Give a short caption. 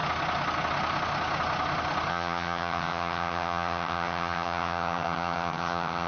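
Fire truck engine running steadily at idle, with a regular low throb, to power the aerial ladder and basket.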